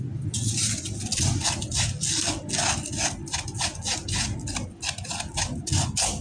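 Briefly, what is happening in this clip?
Hands pressing floral foam into a pot and working dry moss onto it: a dense run of small crackles and crinkles.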